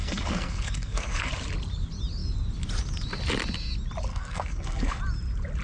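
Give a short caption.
Small birds chirping over a steady low outdoor rumble.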